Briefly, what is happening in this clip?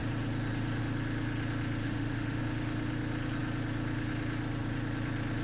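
Kubota B2650's three-cylinder diesel engine idling steadily.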